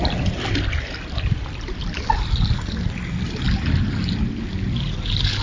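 Lake water lapping gently at the shoreline, over a low steady rumble.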